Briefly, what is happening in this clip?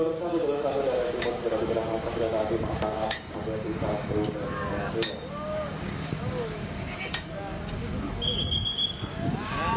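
Construction-site ambience at a railway station.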